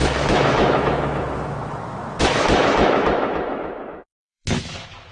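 Gunshots, each followed by a long echoing tail: two close together near the start and two more about two seconds later. The sound then cuts out briefly, and further sharp shots come near the end.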